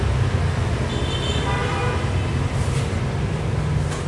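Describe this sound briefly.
Steady rumble of street traffic with vehicle horns honking.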